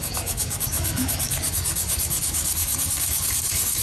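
A hand-held steel mesh sieve shaken back and forth in quick, even strokes, powdered sugar (bura) rasping through the mesh onto a steel plate. The shaking grows louder toward the end.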